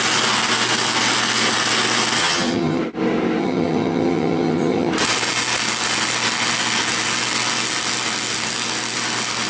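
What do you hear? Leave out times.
Wire-feed welder arc crackling as a steel pipe is welded onto steel tubing, in two runs.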